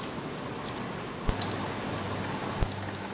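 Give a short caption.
Young common swift (Apus apus) near fledging, giving a rapid run of thin, high, trilling screech calls.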